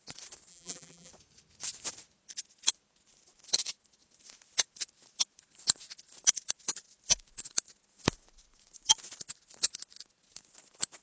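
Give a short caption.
Metal pick scraping and tapping in a phone's bottom speaker grille holes, prying out packed lint and dirt: irregular short scratches and clicks.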